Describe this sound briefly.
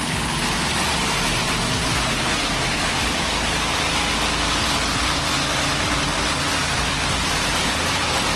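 An engine running steadily amid loud, even noise.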